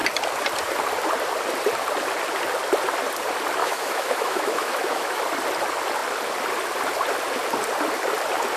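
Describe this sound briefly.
A forest stream flowing steadily, a continuous rushing of water.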